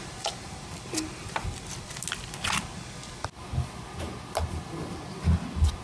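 Green foam-bead slime (floam) being pressed and kneaded with the fingers, giving irregular sharp clicks and pops with soft squishing between them.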